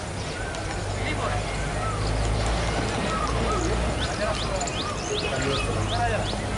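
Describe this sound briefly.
Distant voices of players calling across an open cricket field, over a steady low rumble of outdoor ambience and wind.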